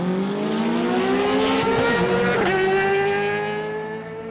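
A vehicle accelerating hard, its engine pitch climbing, then dropping suddenly at a gear change a little past halfway and climbing again as it fades away near the end.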